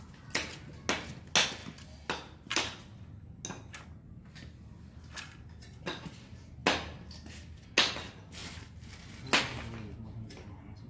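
Sharp, irregular metallic clicks and clinks from a portable gas stove being worked by hand, about a dozen over the stretch, each with a brief ring.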